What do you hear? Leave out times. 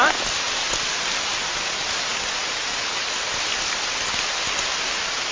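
Steady hiss of water spraying from a burst pipe and falling like heavy rain.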